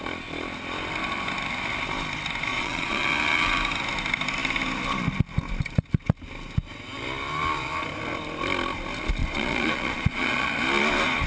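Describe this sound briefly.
Motocross bike's engine revving hard, its pitch climbing again and again as the rider accelerates along the dirt track, heard from a helmet camera with wind rushing over the microphone.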